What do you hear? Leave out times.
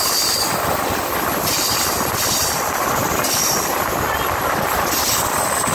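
Passenger train's coaches running across a steel truss bridge, heard from the open doorway: a steady rumble and rattle of wheels on the rails.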